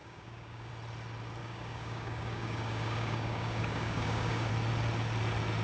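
Farm stock tractor's diesel engine under full load, pulling a weight-transfer sled, with a steady low drone. It gets louder over the first few seconds, then holds level.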